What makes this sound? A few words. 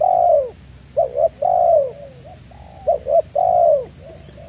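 dove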